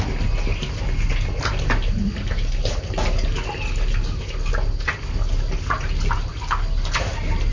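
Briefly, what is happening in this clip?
Black sow and piglets snuffling and nosing about on a wet concrete pen floor, making scattered wet clicks and smacks, over a steady low hum.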